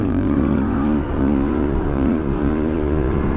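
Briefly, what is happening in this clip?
Motorcycle engine running at a steady pitch while riding, with a low rumble of wind underneath.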